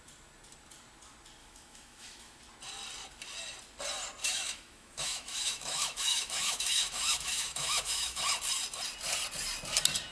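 Fine-tooth hacksaw cutting through Teflon-lined braided stainless-steel hose clamped in a bench vise. A few separate strokes come about two and a half seconds in, then steady, rapid back-and-forth sawing runs until near the end.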